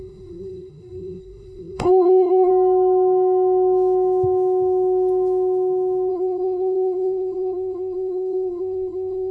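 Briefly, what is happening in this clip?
A 13.5 cm singing bowl tuned to F# (367 Hz) rings with a steady pure tone.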